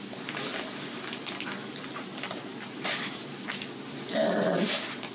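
A pug's brief vocal sound about four seconds in, lasting about half a second, over faint rustling of a towel.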